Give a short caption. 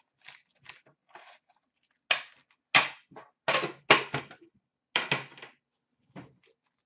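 Foil-wrapped hockey card packs crinkling and rustling in short bursts as they are handled.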